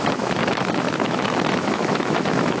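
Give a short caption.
Daikin HVAC outdoor unit running, a loud steady whir of its fan and compressor close to the microphone, with a low hum under it.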